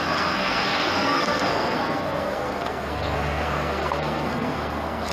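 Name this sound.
vehicle engine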